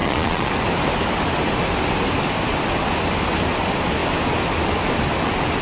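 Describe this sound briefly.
Mountain stream rushing steadily.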